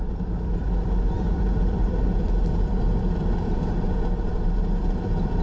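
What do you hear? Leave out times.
Car being driven, heard from inside the cabin: a steady low drone of engine and road noise.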